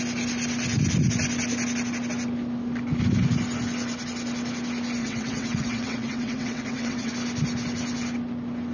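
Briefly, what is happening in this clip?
Red felt-tip marker scratching back and forth over paper while coloring in an area, stopping briefly a few times as the tip lifts. Some soft low thumps are heard along with the strokes.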